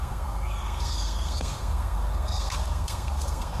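A golf club striking bunker sand in a single sharp thud about one and a half seconds in: a bunker shot played with a shallow cut through the sand.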